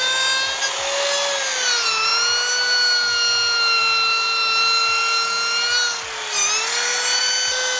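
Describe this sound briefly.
Corded electric drill spinning a nylon scrub brush against a supercharger housing: a steady motor whine that dips in pitch a few times as the brush is pressed in and loads the motor.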